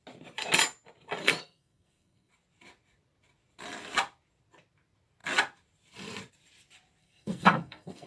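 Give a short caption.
Scattered knocks and scrapes as a wooden board is set in place and a pencil line is marked.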